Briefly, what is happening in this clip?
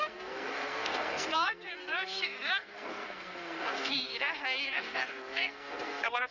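Rally car engine idling quietly.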